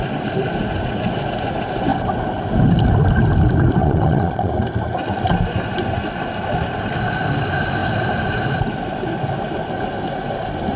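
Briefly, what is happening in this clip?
A scuba diver breathing through a regulator underwater.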